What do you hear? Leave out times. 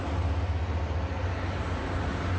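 MBTA Orange Line subway train rolling in and passing close by, wheels clicking rapidly over rail joints with some squeal.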